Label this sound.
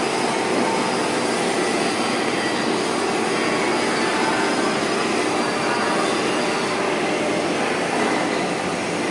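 machinery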